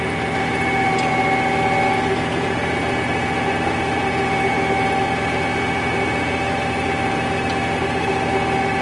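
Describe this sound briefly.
Fendt 712 tractor engine running steadily under load, pulling a rotary harrow and seed drill, heard from the cab, with a steady high whine over the drone.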